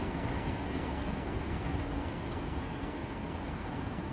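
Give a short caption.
Test train hauled by two Class 37 diesel locomotives passing at speed.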